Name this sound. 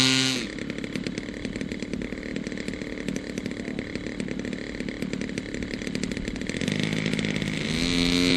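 model airplane engine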